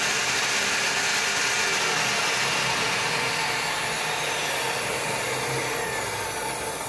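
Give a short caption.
Table saw running with its blade tilted for a bevel rip through balsa, a loud steady noise.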